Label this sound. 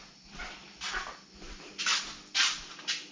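footsteps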